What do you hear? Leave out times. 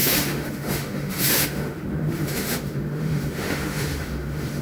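Bedding rustling as it is straightened and smoothed by hand, in a few short swishes, over a steady low hum.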